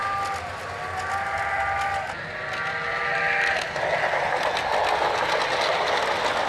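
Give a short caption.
Inexpensive battery-powered New Bright G-gauge toy train running on its track.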